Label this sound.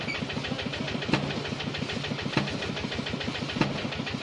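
rice pounder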